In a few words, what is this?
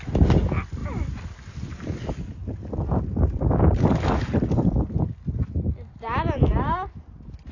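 running water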